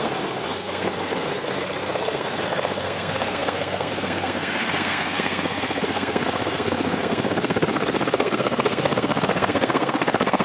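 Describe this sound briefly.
Heavy-lift helicopter flying close by.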